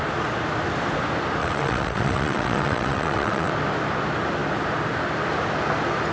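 Steady rumbling noise on a ship's deck at sea: wind, rushing water and ship machinery blended together, with a short voice near the end.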